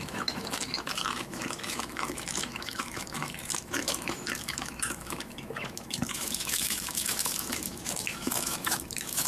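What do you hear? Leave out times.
Close-miked eating of noodles wrapped in dry, unseasoned laver (gim).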